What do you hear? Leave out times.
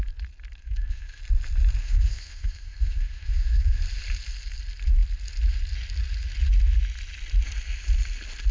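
Wind buffeting the microphone in irregular low gusts over a steady hiss.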